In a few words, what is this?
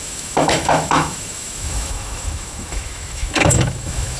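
clock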